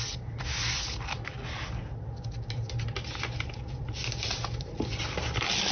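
Hands smoothing and rubbing paper down onto an art journal page: dry paper rustling and scuffing with scattered small crackles, and a louder burst of paper noise near the end.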